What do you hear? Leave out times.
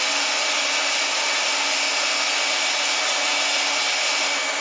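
Steady electric blower hum with a few fixed tones.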